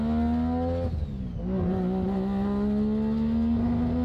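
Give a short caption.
Three-rotor Mazda RX-7's street-ported rotary engine accelerating hard through the gears, heard from inside the cabin.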